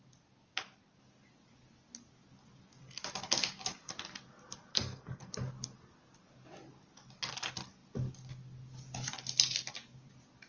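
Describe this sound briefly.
A snap-off utility knife blade cutting through a grid-scored bar of dry soap, small cubes cracking off and dropping onto the table. It comes as several runs of quick, crisp crackling with short pauses between them.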